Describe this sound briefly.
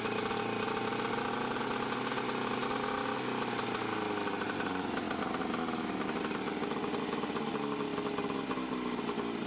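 Old Johnson two-stroke outboard motor running with its cowling off. It runs steadily.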